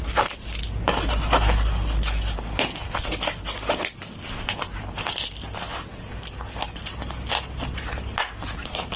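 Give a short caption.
Black nylon MOLLE pouch being handled: the fabric and webbing straps rustle and scrape, with a few sharp clicks from the snap fasteners on its straps.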